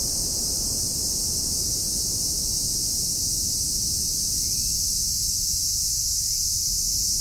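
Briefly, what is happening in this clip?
A steady, high-pitched chorus of summer insects shrilling, with a low rumble underneath. A few faint short rising chirps come through it.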